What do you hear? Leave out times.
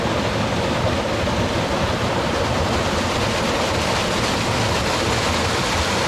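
Rushing white water of the Ehrbach gorge's stream cascading close by.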